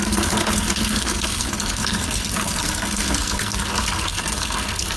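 Condensate water pouring in a steady stream from the opened drain of a wood-gas truck's hay filter, splashing into a metal bucket.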